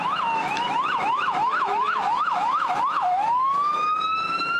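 Emergency vehicle siren: a fast yelp, about three up-and-down sweeps a second, that switches about three seconds in to a slow wail, rising and then beginning to fall near the end.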